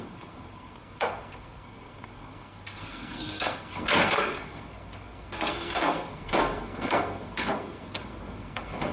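Key inserted and turned in the key switch of a GU emergency-exit pushbutton station, with clicks at first, then a run of sharp clicks and clacks over several seconds, loudest about three and a half seconds in, as the exit door's locking is released.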